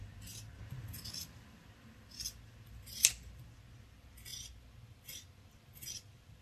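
Scissors cutting through fabric: a series of faint snips, about one a second, the sharpest about three seconds in.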